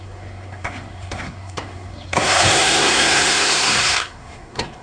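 Cordless drill-driver running for about two seconds, then stopping, as it backs a screw out of a shed's wooden wall board; a few faint clicks come before it, and it starts again right at the end.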